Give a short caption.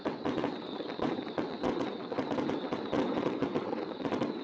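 Fireworks going off: a dense, continuous run of sharp bangs and crackling from shells bursting.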